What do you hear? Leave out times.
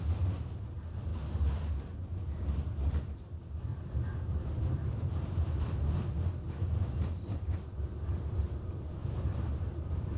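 Cabin noise inside a moving KTM-19 tram: a steady low rumble from the running gear and wheels on the rails.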